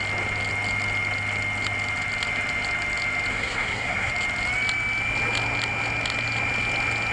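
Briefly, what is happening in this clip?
Electric motor and propeller of a GWS Slow Stick model plane heard from on board in flight: a steady high whine over a low buzz.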